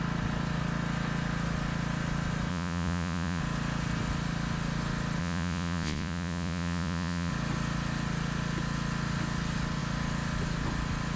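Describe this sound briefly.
Pressure washer's engine running steadily, with the hiss of water spraying from the wand.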